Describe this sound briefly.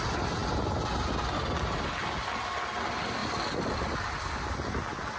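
Kenworth T800 day-cab semi tractor with a natural-gas (CNG) engine driving off across gravel.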